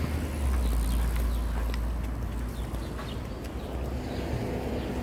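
City street ambience: a low rumble of traffic, heaviest in the first couple of seconds, with light clicking footsteps on the pavement.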